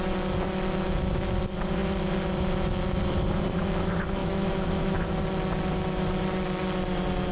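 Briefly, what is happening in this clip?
DJI Phantom quadcopter's electric motors and propellers whining steadily, heard from the camera on board, with a few slight dips and wobbles in pitch as the rotors change speed.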